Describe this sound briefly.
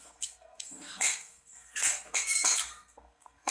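Metal spoon clinking and scraping irregularly against a ceramic bowl of rice during a meal.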